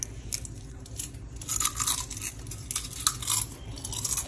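Crisp beetroot chips crackling and crunching in short, irregular bursts.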